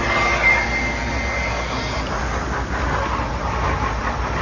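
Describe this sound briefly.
Ford F-150 pickup's engine held at high revs, its wheels spinning in the snow while it tries to climb out of a ditch. The sound is loud and steady, with a constant whine over the engine noise.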